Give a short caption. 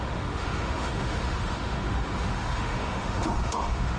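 Road traffic and vehicles running nearby as a steady rumble, with several clusters of sharp clicks and knocks.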